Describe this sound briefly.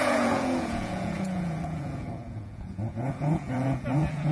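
A car spinning donuts, its engine revving hard up and down while the tyres squeal continuously.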